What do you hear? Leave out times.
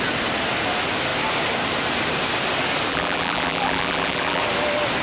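Loud, steady rush of the Rhine Falls, a large river waterfall, heard close up from the churning water at its foot.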